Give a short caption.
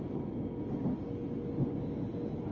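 Electric commuter train of São Paulo's CPTM Line 13 running between stations, heard from inside a carriage: a continuous rumble of wheels on the rails.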